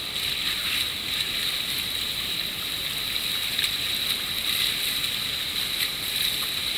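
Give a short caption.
Rushing whitewater of a river rapid heard from a kayak, with water splashing around the boat.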